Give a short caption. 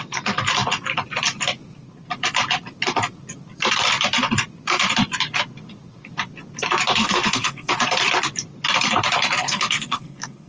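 Typing on a computer keyboard.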